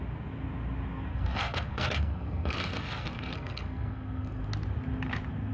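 Several short bursts of crackling over a steady low hum, the loudest about one and a half seconds in.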